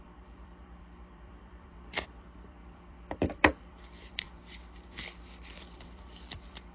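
Small sharp clicks and taps of lock pins being handled and set down one by one into a plastic pin tray while a pin-tumbler lock is taken apart. There are about eight clicks, the loudest cluster just before three and a half seconds in.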